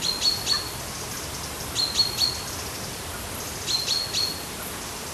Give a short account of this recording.
garden, near forest with birds. stafsäter recordings. recorded july, 2008.